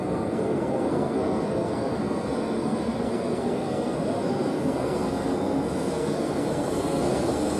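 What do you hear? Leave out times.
E7-series Shinkansen pulling out of the platform and gathering speed.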